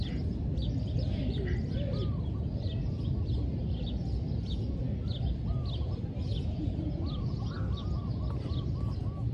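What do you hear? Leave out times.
Birds chirping repeatedly with short, quick calls over a steady low rumble.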